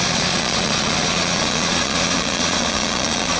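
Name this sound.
sawmill engine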